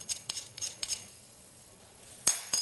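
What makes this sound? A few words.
stick blender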